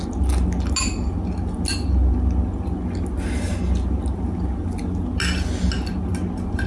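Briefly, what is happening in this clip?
A person eating close to the microphone: chewing and mouth noises, with a few sharp clinks of a metal spoon against a bowl, over a steady low hum.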